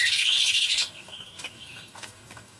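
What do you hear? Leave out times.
Blue-winged leafbird (cucak cungkok) singing vigorously.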